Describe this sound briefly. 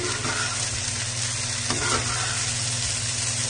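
Poha with mung dal sizzling in a nonstick frying pan while it is stirred and turned with a metal spatula. The spatula makes scattered scrapes and short clicks against the pan.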